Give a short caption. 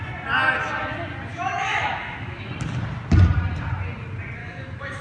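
Players' shouted calls echoing around an indoor turf hall.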